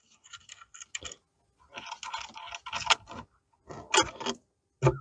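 Small hardware being handled: bolts and nuts clicking and rattling against each other and against the guard as the A-arm guard is put in place. The clicks come irregularly, in short clusters.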